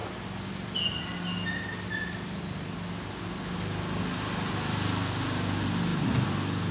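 A low engine hum, as of a motor vehicle running, wavering in pitch partway through, with a short run of high chirps about half a second in and a hiss near the end.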